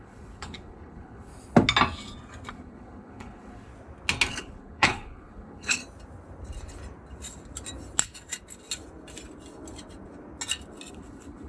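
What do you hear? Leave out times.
Irregular metallic clinks and knocks of steel pieces being handled and set down on a shop hydraulic press.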